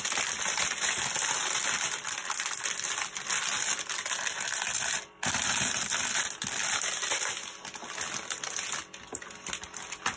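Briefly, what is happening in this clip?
Clear plastic packets of diamond-painting drills being handled and packed back into a plastic bag.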